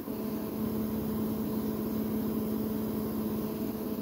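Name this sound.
machine hum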